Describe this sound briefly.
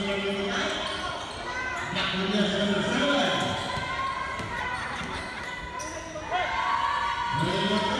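A basketball bouncing on a wooden gym court as players dribble, with players and spectators shouting and calling out in an echoing hall.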